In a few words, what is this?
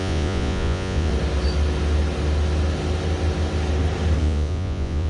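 drill rig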